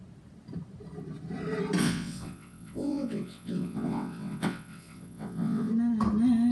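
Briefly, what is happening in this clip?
A girl humming a wavering tune while kitchenware clatters.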